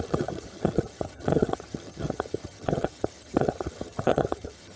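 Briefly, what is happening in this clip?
Muffled, irregular rubbing and knocking of clothing and handling against a body-worn action camera's microphone as it moves through a crowd.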